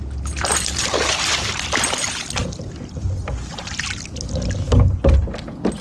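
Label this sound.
fish splash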